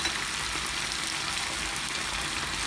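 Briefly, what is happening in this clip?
Chicken and vegetables in teriyaki sauce sizzling steadily in an electric pot, the hiss easing slightly over time.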